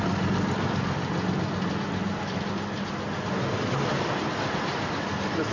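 Steady low rumble of a car engine running, starting suddenly and holding even throughout.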